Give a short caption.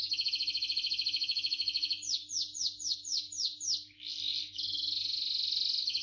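Domestic canary singing.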